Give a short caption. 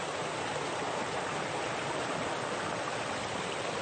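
Waterfall pouring into its plunge pool: a loud, steady rush of falling water with no let-up.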